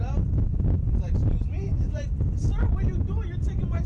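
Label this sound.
rumble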